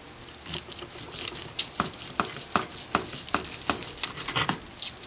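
Knife sawing back and forth through a roasted turkey back's browned, crisp skin and meat. Each stroke gives a short crackle, about three a second.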